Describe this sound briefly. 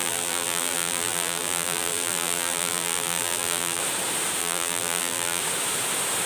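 Small waterfall cascading over boulders: a steady, unbroken rush of white water.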